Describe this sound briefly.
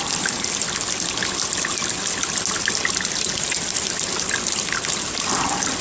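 Water trickling steadily, with a few sharp clicks.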